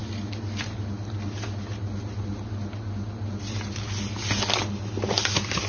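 Soft rustling and shuffling as a baby handles paper and moves on a bed, with a few light clicks early and louder rustling about four seconds in, over a steady low hum.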